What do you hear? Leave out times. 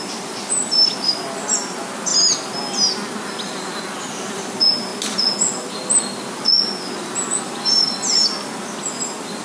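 Forest ambience: many short, high bird chirps and calls scattered throughout, over a faint steady insect-like buzz.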